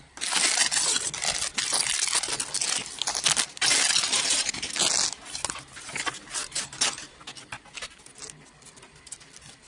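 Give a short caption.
Cardboard packaging being opened and plastic parts bags tearing and crinkling in several long bouts.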